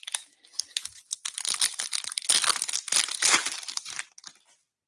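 Foil wrapper of a 2023 Bowman Baseball hobby pack being torn open and crinkled by hand. It stops near the end.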